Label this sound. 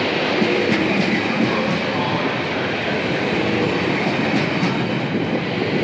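freight train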